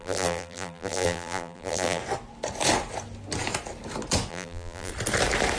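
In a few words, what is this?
slime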